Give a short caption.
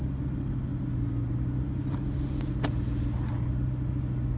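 Car interior driving noise: a steady low engine and road rumble.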